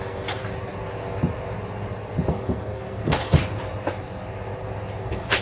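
Network cables being pulled and handled among other equipment: a scattering of light clicks and knocks, the sharpest about halfway and near the end, over a steady low hum.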